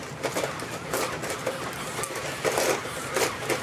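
WowWee Robosapien RS Media toy robots walking: whirring gear motors under irregular plastic clicks and clacks, a few a second, as their feet and joints move on a concrete floor.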